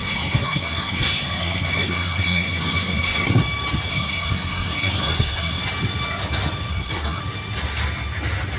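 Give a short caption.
WAG-12 twin-section electric freight locomotive passing slowly at close range, with a steady high whine.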